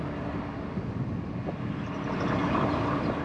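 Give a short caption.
Motorbike running at a steady cruise, its engine hum under a haze of wind and road noise, swelling louder a few times.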